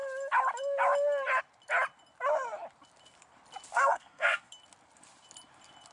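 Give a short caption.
Hunting beagles baying on a scent track they have just struck, giving a steady run of short, repeated bays.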